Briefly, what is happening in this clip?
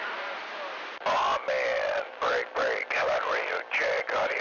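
A voice coming over a CB radio receiver, thin and hissy with the words not clear.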